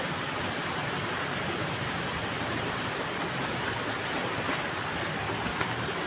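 Steady, even rushing noise of outdoor night ambience, with no distinct events standing out.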